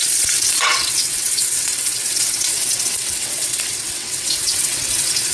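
Sliced ginger and garlic sizzling in a little hot oil in a steel wok, stirred with a metal spatula that scrapes and taps against the pan. One louder spatula knock comes about a second in.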